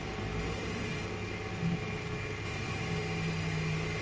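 Steady hum of a D-bit grinder's motor and spinning wheel running free, with no cutting, while the part is out of contact. A low tone grows stronger in the second half.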